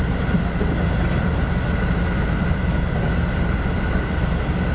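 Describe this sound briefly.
Passenger train running at cruising speed, heard from inside the car: a steady rumble of wheels on rail, with a faint steady whine above it and a few light clicks.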